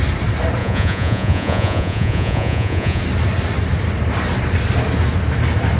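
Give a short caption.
Freight train of covered hopper cars rolling past close by: a steady low rumble of wheels on rail with scattered clanks and squeals.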